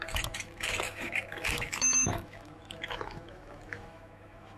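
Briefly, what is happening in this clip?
Crinkling and rustling of clear plastic bags as hands rummage through a box of bagged small toys, with light clicks of the hard plastic toys knocking together. The sound comes in bursts with short pauses between them.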